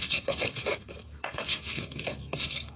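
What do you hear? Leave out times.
Stone pestle knocking and grinding shallots, garlic, chilies and salt on a stone mortar (Indonesian ulekan).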